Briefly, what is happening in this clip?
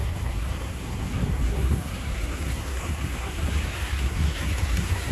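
Steady outdoor ambience.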